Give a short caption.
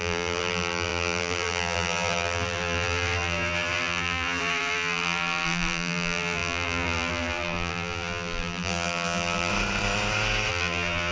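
Racing kart engine heard onboard, its pitch climbing as it accelerates and dropping back as it slows for corners, over and over through the lap, with a steady rushing noise over it.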